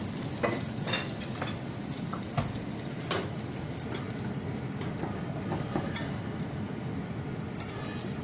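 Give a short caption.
Hot oil sizzling in a cast-iron skillet with rosemary sprigs and a garlic clove, with scattered clicks and taps.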